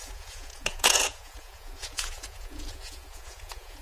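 Light clicks and taps from handling a thin platinum coin and its plastic coin capsule, with one brief, brighter clink about a second in.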